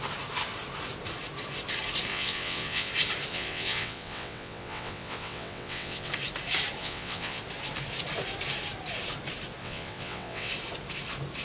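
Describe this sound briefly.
Paintbrush bristles scrubbing and swirling thick paint on paper: a dry, rasping rub in many short strokes.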